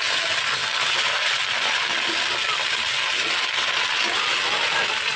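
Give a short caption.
Hot oil sizzling steadily in a kadhai, where freshly washed saag greens have just gone in on top of browned onions.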